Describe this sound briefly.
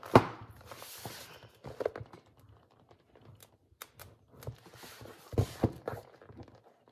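A burnishing tool rubbing and pressing paper down into the spine of a handmade book, with the book knocked and shifted on a tabletop: irregular thunks mixed with short scraping rubs.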